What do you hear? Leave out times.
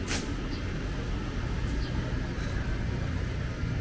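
City street ambience: a steady low rumble of traffic.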